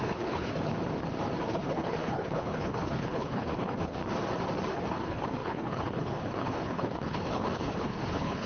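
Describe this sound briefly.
Steady, loud roar of wind and rushing sea around a large ship under way.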